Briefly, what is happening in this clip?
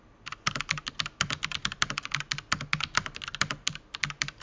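Akko 3087 V2 DS Ocean Star mechanical keyboard with Akko V2 switches being typed on fast, in runs of keystrokes broken by brief pauses.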